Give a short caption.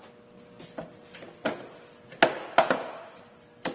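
Plastic air intake snorkel being pushed and worked onto the air box and throttle body by hand: scattered clicks and knocks of hard plastic with a few rubbing scrapes.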